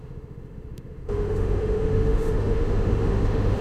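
Vespa GTS 125 scooter's single-cylinder four-stroke engine running while riding, with road noise. The sound is low and quiet at first, then about a second in turns suddenly louder, with a steady whine over the rumble.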